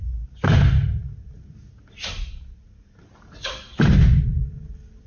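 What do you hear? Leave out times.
Bare feet stamping and landing on a wooden sports-hall floor, with the sharp snap of a taekwon-do uniform on each technique.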